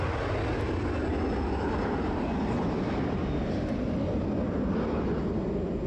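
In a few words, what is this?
jet airliner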